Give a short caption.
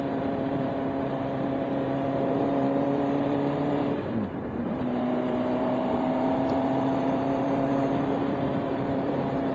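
Motorcycle engine pulling along at road speed, its note slowly climbing.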